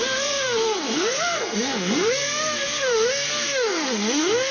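Right-angle air die grinder with a green surface-conditioning disc buffing gasket residue off the deck of a Detroit Diesel Series 60 cylinder head. Its whine drops in pitch each time the disc is pressed onto the head and rises again as the pressure eases, about once a second, over a steady hiss.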